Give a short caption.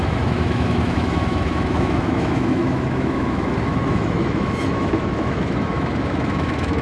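Diesel-electric locomotive hauling a passenger train past at close range, its engine running under the steady noise of steel wheels rolling on the rails.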